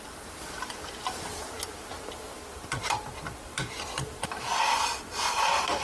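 Metal template holder knocking and clicking as it is fitted onto the PantoRouter's template holder frame, then sliding up and down along the frame in three strokes near the end.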